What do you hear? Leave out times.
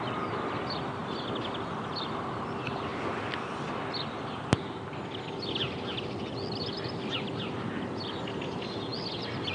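Outdoor ambience.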